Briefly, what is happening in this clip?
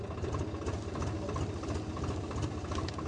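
Diesel engine of a Swaraj 744 XT tractor running steadily with a fast, even diesel clatter while its hydraulic lift draws the borewell pipe up.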